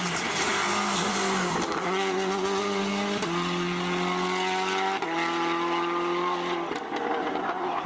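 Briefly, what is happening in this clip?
Citroën Xsara WRC rally car's turbocharged four-cylinder engine on hard throttle, pulling away through the gears with about four quick gear changes, each stepping the engine note to a new pitch.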